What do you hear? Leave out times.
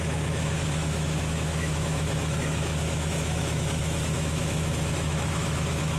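Mitsubishi Fuso bus's 6D16 six-cylinder diesel engine running steadily as the bus drives along, heard from inside the cabin near the driver.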